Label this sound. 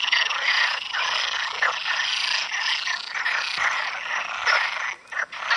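frog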